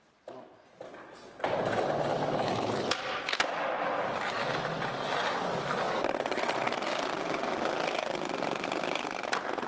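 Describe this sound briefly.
Skateboard wheels rolling over pavement in several long stretches, broken up by a few sharp clacks of the board.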